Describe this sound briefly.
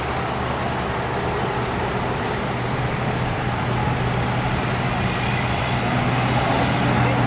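Steady low drone of heavy vehicle engines running, mixed with road traffic noise.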